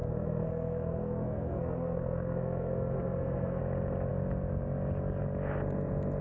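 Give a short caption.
Motorcycle engine accelerating.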